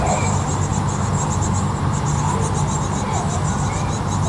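Insects chirping in a fast, pulsing high trill, over a steady low rumble.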